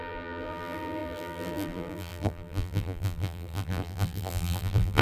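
Train horn sounding one long multi-tone blast of about two and a half seconds. It is followed by a run of plastic clicks and knocks as the instrument-cluster dash trim piece is pushed into place, the loudest knock about four and a half seconds in.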